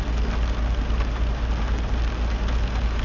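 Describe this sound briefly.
A car driving in heavy rain: an even hiss of rain over a deep, steady rumble from the car and road.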